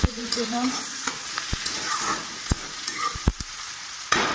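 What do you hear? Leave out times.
Sliced onion dropped into hot oil tempered with nigella seeds in a metal kadai.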